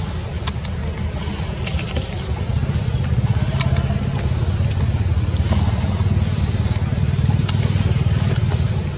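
Outdoor ambience: a steady low rumble that swells a little in the middle, with faint high chirps and sharp clicks scattered through it.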